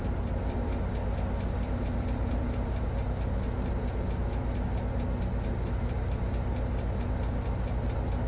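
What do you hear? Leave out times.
Diesel engine of a Tadano ATF 180G-5 all-terrain crane running steadily at an even speed, with no revving.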